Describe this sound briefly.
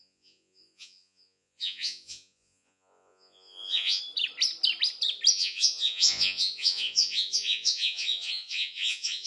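Young bar-winged prinia (ciblek), a juvenile just beginning to sing: short high chirps.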